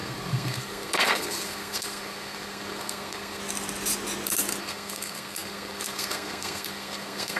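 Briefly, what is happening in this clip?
Scissors cutting a wooden ice-cream stick: irregular sharp snips and clicks as the blades bite through the wood, with a few knocks against a wooden table. A steady low hum sits underneath.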